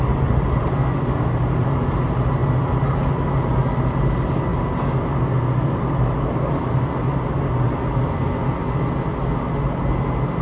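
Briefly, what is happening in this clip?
Passenger train running at speed, heard from inside the carriage.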